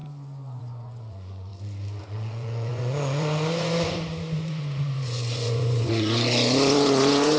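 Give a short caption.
Rally car engines working hard on a special stage, the revs rising and falling again and again through gear changes as one car passes and fades.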